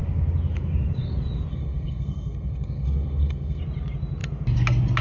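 Outdoor background sound: a steady low hum with faint bird chirps about a second in, then a few sharp clicks in quick succession near the end.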